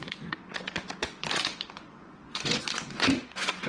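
Crinkling and crackling of plastic fishing-lure packaging being handled: a soft-plastic bait bag and a clear plastic clamshell pack. It comes as a string of short rustling bursts with a few sharp clicks, the loudest burst a little before the end.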